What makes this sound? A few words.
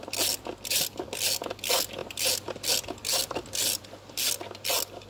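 ratchet wrench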